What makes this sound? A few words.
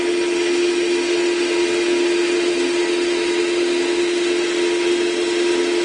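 bandsaw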